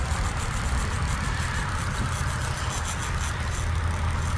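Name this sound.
road traffic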